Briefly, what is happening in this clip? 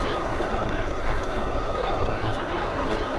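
Steady outdoor din of a running tubewell, with wind rumbling on the microphone and many short bird chirps throughout.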